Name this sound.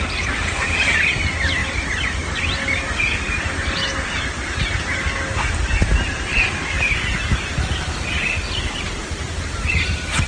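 birds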